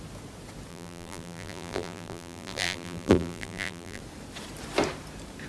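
A flat watercolour brush dabbing and dragging on watercolour paper: a few short, faint scratchy touches at irregular intervals, the loudest about three seconds in.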